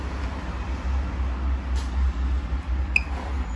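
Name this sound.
Geiger counter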